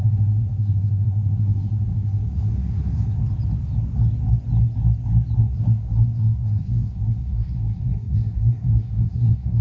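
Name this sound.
car engine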